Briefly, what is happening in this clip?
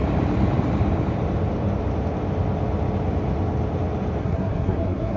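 Steady drone of a vehicle driving along a highway, heard from inside.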